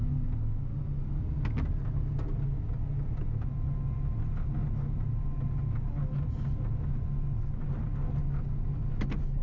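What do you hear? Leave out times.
The engine of a snow plow machine running steadily as it pushes slushy snow, heard from inside the cab as a heavy low rumble. Scattered sharp clicks and knocks sound over it.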